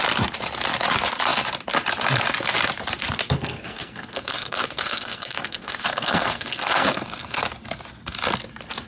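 Cellophane wrapper of a Mosaic football trading-card cello pack crinkling as it is torn open by hand: a run of irregular crackles that thins out toward the end.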